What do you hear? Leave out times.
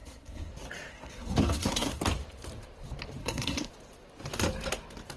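Wood-framed RV wall and roof panels cracking, creaking and knocking as they are pried up and shifted by hand on a dump trailer. The knocks come irregularly.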